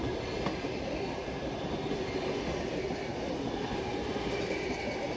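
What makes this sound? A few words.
passenger train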